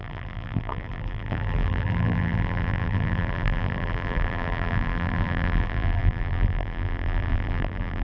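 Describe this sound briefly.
Car engine pulling away and accelerating.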